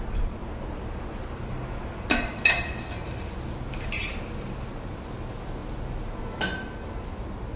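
A few light clicks and taps, scattered singly over several seconds, against a steady low background hum.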